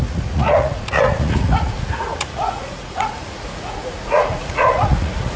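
An animal calling in short repeated yelps, about two a second, over a low rumble.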